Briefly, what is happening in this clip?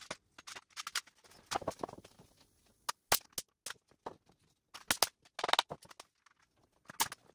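Irregular sharp bangs and clatter from framing a 2x4 stud wall.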